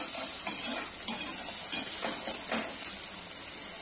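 Chopped onions sizzling steadily as they fry in ghee and butter, stirred with a spatula that scrapes and clicks against the pan several times.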